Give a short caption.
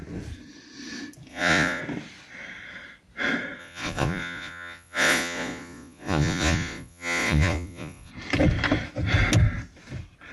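Irregular knocks, clicks and plastic rattles from a Honda Civic's steering wheel and airbag trim being pried and tugged at by hand and with a screwdriver. The parts are stuck and will not come free.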